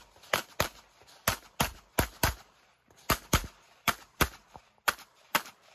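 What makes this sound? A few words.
pistol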